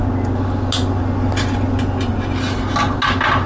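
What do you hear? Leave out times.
Small metal clicks and clinks of crimping pliers and a steel-wire leader rig with hooks being handled over a glass tabletop.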